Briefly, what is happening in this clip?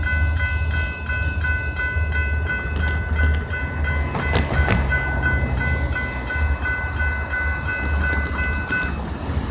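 Railway level-crossing warning bell ringing steadily.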